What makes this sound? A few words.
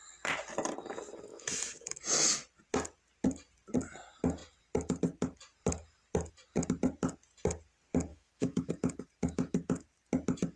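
phone tapping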